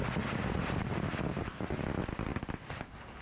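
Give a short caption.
A long string of Chinese firecrackers going off in a dense, continuous crackle.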